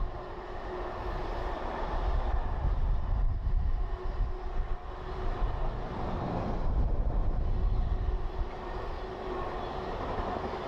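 Intermodal container freight train's wagons rolling past on the line below: a steady rumble of wheels on rail with some clickety-clack.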